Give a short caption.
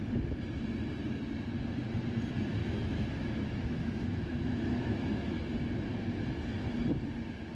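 Locomotive-hauled passenger coaches rolling past on the rails, a steady rumbling run of wheels and bogies.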